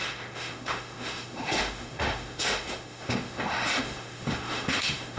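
Work at a small metal lathe turning a brass crown wheel blank: a low steady hum under about ten short, irregular knocks and scrapes.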